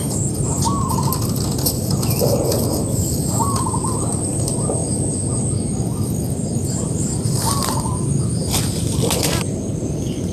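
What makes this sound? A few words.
spotted dove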